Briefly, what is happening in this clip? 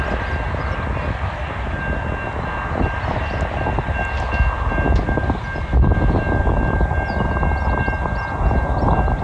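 Distant TasRail diesel locomotives (TR11 leading) approaching with their train: a low, steady rumble with a faint steady whine, mixed with wind on the microphone.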